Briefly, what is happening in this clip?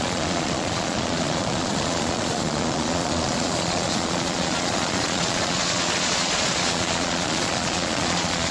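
Sea waves breaking and washing over shoreline rocks: a steady rushing of water.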